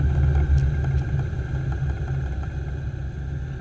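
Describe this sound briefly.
Light aircraft's piston engine running low at idle during the landing rollout.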